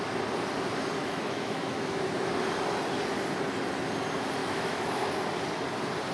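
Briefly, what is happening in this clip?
Boeing 737-500's CFM56 turbofan engines idling steadily, a continuous jet hum and hiss with no change in pitch.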